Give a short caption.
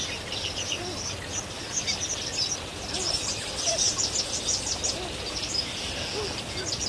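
Several birds calling over the water.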